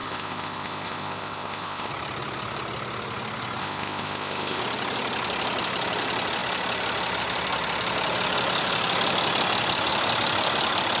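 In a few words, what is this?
truck engine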